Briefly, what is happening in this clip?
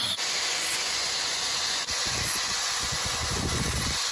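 Small handheld circular saw cutting through plywood, its motor whining at a high pitch over the rasp of the blade. It runs in several stretches that change abruptly.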